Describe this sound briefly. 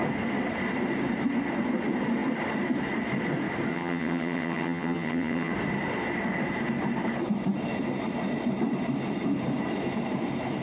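Passenger train running at speed, heard from the rear of the last coach: a steady rumble of wheels on the rails with clickety-clack over the rail joints.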